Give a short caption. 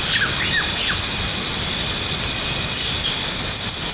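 Insects trilling.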